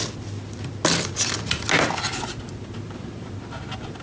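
Hands handling an opened thermal label printer's plastic housing: three short scraping, rustling noises between about one and two and a half seconds in.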